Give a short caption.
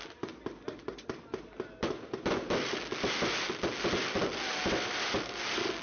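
Rubro 4 Seasons 100-shot firework cake firing.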